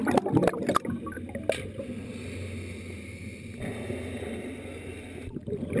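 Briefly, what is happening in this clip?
Water rushing and bubbling over a submerged camera housing as it is moved through lake water, coming in several loud surges with quieter stretches between.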